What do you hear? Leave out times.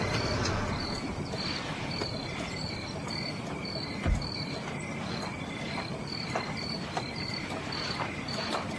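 Crickets chirping at night in regular, evenly spaced pulses.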